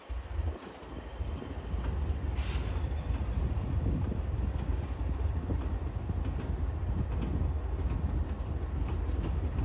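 Freight train rolling slowly past, led by CSX diesel locomotives with autorack cars behind: a steady low rumble with scattered clicks of wheels over rail joints.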